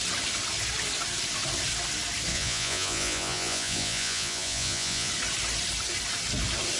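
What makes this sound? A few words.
water tap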